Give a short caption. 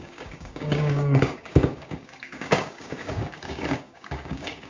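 Plastic wrap and cardboard packing crinkling and rustling as hands work a wrapped plant loose from its box, with irregular sharp crackles and clicks.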